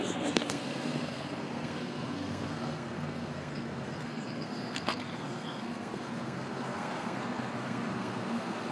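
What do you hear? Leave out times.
Steady outdoor background noise.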